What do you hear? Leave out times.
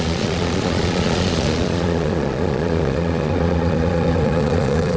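Engine of a tracked armoured personnel carrier idling steadily.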